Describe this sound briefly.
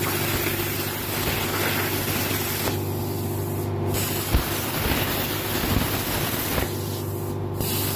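CNC plasma cutter torch cutting 3/16-inch steel plate: a loud, steady hiss of the arc and air jet, cutting out briefly a few times as the torch stops between cuts.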